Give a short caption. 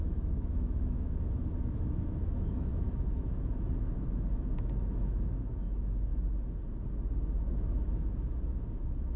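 Car driving at speed: steady engine and tyre road noise.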